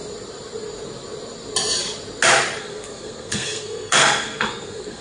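A metal spatula scrapes and knocks against an aluminium wok while stirring a thick curry. There are about five strokes, and the two near two and a half and four seconds in are the loudest.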